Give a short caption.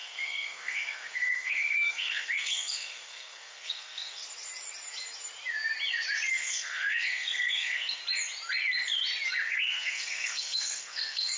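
Many small birds chirping at once, a busy chatter of short, quick high calls that never stops.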